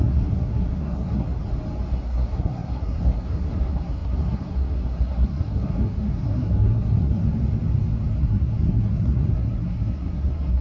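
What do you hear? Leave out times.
Korail Mugunghwa-ho passenger train running through a station.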